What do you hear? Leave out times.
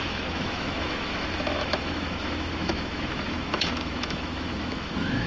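Jet ski (personal watercraft) engine running steadily under way, with water hissing and splashing along the hull.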